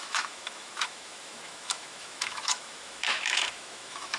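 Sharp plastic clicks and taps of LEGO pieces being handled, scattered irregularly, with a louder cluster a little past three seconds in.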